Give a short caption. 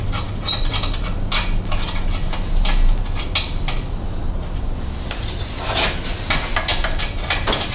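Socket ratchet clicking in short runs and metal tools clinking as bolts on an engine's muffler bracket are worked, over a steady low hum.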